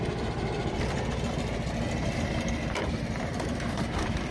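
A small engine running steadily at idle, a low pulsing rumble, with one sharp click about three seconds in.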